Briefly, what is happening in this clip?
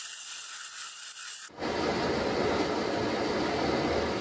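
A few short knocks and scrapes of hand work.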